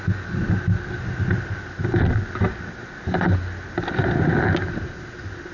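Irregular thumps and knocks of a jostled, body-worn camera, over a faint steady hum.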